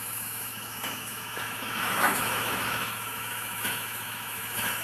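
A truck idling steadily, a low hum under a constant hiss, with one brief louder knock about two seconds in.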